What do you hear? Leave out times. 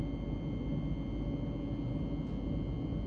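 Steady electrical hum and ventilation drone inside a Thameslink Class 700 electric train's passenger saloon, with several fixed whining tones over a low rumble.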